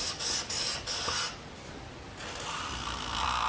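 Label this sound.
marker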